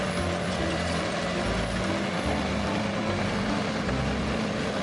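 Caterpillar D7R crawler bulldozer working, its diesel engine running steadily.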